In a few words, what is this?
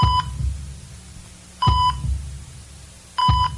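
heart monitor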